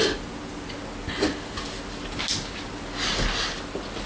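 A few light, scattered clicks and knocks of kitchen things being handled, with quiet between them.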